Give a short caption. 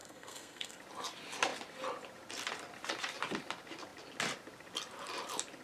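A person biting and chewing waffle fries and a chicken sandwich, with scattered crunches and clicks.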